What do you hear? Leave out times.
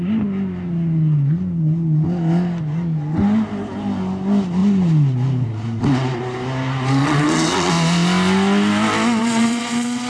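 Renault Clio 2 rally car's engine at full effort on a stage, revs rising and dropping through gear changes.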